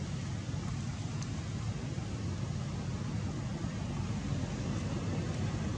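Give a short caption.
Steady low background rumble, with a few faint high clicks.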